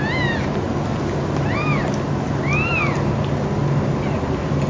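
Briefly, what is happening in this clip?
Newborn British Shorthair kittens mewing.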